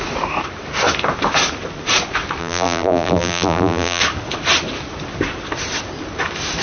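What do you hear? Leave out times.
Straw hand broom sweeping loose wool scraps and dirt across a hard floor.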